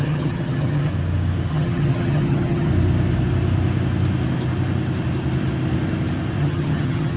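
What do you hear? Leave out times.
MAN Lion's City city bus's rear-mounted diesel engine idling while the bus stands still.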